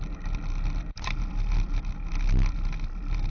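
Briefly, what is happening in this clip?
Steady engine drone and wind rush from a vehicle driving along a mountain road, with a strong low rumble.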